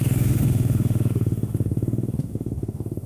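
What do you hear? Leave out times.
Motorcycle passing close by.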